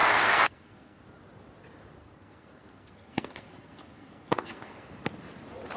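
Crowd applause that cuts off abruptly about half a second in, leaving a quiet court where tennis balls are struck three times off racquets, sharp single cracks spaced about a second apart; crowd noise swells again near the end as the point finishes.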